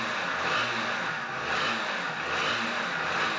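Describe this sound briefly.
Motorcycle engines running and revving up and down amid street traffic.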